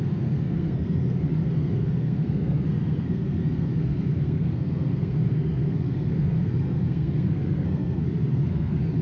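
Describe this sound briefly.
Steady in-flight cabin noise of a Boeing 787-8 heard inside the cabin at a window seat: an even, low rumble of airflow and engines that does not change.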